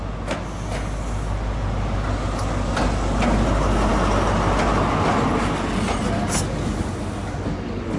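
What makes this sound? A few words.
diesel train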